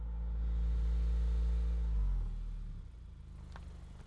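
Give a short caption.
Car engine and road noise while driving. The engine rises in pitch as it speeds up, runs steadily.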